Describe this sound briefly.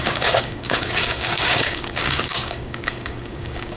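Plastic wrapping crinkled and torn off a cardboard trading-card box, and the box opened by hand, in irregular crackles and clicks.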